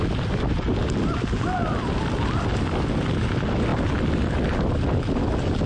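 Wind rushing over the camera's microphone as a mountain bike runs fast downhill, mixed with the rattle and jolts of the bike over rough trail.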